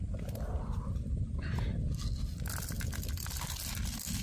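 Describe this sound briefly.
Coarse salt being sprinkled over whole fish, chillies and ginger in a wok.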